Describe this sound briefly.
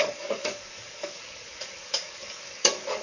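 Chopped onion and garlic sizzling in hot oil in a pot. A metal slotted turner scrapes and clicks against the pot over and over as they are stirred.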